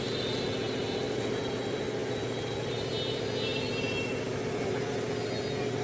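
Steady street traffic noise, with a motor vehicle engine running nearby.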